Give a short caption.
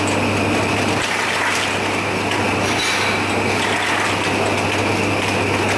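Rotary bottle washing, filling and capping machine running steadily: a constant motor hum and conveyor rattle, with scattered clinks of amber glass bottles knocking together as they feed around the star wheel.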